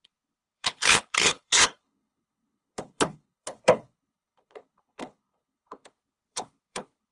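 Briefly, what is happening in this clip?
Small magnetic balls clicking and snapping together as rows and blocks of them are set onto a magnet-ball model.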